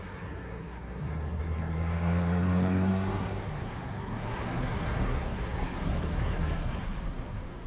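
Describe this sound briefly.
Peterbilt 281 tanker truck's diesel engine running on the highway.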